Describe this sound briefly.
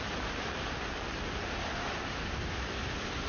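Heavy rain pouring down, a steady, dense hiss.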